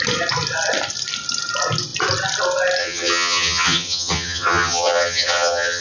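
Chopped capsicum, onion and chillies sizzling in hot oil in an iron wok while a steel ladle stirs and scrapes them, with sharp clinks of the ladle against the pan, the loudest about four and a half seconds in.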